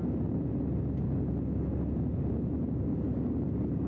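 Steady, loud roar of an Airbus A320's jet engines and rushing airflow, heard from inside the cabin over the wing as the airliner climbs after takeoff.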